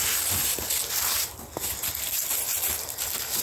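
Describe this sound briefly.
Footsteps crunching on a woodland path.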